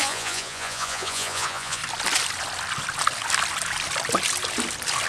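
Water from a garden hose running into a large metal basin full of water, with frequent small splashes as bunches of leafy greens are swished and rinsed in it.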